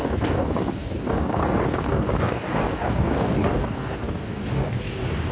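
Strong wind of about 33 mph buffeting the microphone in gusts, over water rushing and splashing along the hull of a small sailing dinghy, with a few faint sharp ticks.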